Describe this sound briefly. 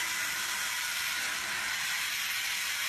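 Compressed-air blow gun hissing as it blasts die-cut waste strips out of a stack of cardboard sheets.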